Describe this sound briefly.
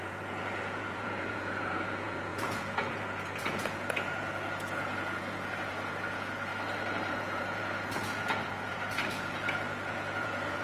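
Fully automatic tapping machine running with its vibrating linear feeder and indexing table: a steady low hum and a steady high whine.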